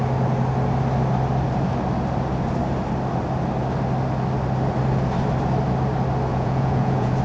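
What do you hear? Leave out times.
Scania single-deck bus heard from inside the saloon while driving along, its engine giving a steady low drone over road and tyre noise.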